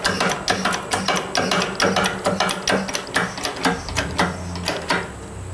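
Shop press pump working as a steel stem is pressed into a tight-fitting hole: a rapid, even clicking of about five a second. The clicking stops about four and a half seconds in, leaving a low hum, and there is one sharp click at the end.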